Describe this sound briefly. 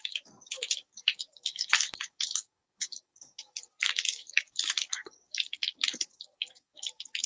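Computer keyboard typing, rapid irregular key clicks, picked up by an unmuted participant's microphone and heard through a video call.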